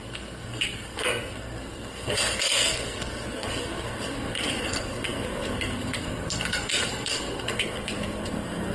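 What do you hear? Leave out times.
Metal clanks and clinks as a flex plate holding tool is fitted against the engine's flex plate under the car.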